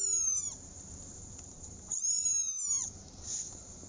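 A kitten mewing twice: high-pitched, slightly falling cries, one right at the start and a longer one about two seconds in.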